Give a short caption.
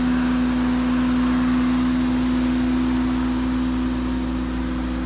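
Caterpillar M325D LMH material handler's diesel engine running steadily while its long boom and stick are worked, the engine note shifting a few times as the hydraulics take load.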